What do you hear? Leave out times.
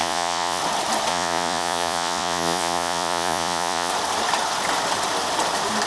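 Hailstorm: a steady, dense hiss of hailstones falling and pelting the ground, with scattered small clicks from individual stones.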